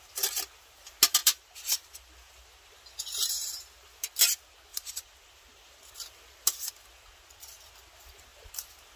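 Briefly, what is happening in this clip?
Thin titanium stove panels clinking and scraping against each other as the stove is slid apart and the plates are stacked: a string of sharp, light metallic clicks.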